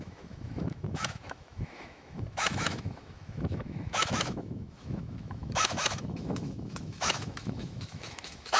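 Airsoft rifle firing about six short bursts of rapid, sharp shots, roughly one burst every second and a half.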